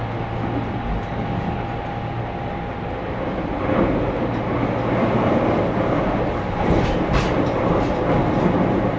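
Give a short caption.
Running noise of a JR Kyushu 813 series electric train, heard aboard motor car KuMoHa 813-107 with Toshiba GTO-VVVF traction control: a steady rumble of wheels on rail, with a few sharper knocks and swells in loudness as it runs.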